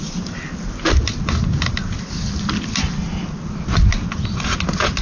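Garden spade digging into soil in a potato bed: scattered gritty crunches and sharp clicks of the blade in the earth, with low thuds about a second in and again about four seconds in.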